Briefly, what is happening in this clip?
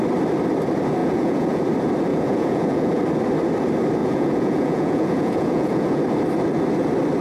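Steady rushing cabin noise of an Airbus A321 in flight, heard from inside the cabin: the engines and the airflow over the fuselage at an even level.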